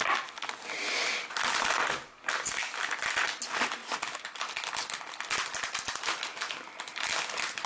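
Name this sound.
candy wrapper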